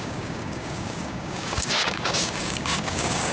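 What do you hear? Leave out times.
Scuffing and rustling close to the microphone.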